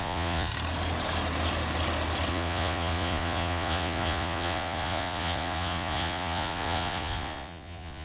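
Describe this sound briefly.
An engine running steadily.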